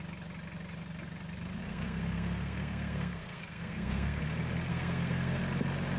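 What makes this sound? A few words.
truck engine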